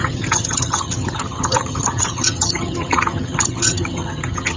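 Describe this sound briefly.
American Cocker Spaniel crunching dry kibble from a ceramic bowl.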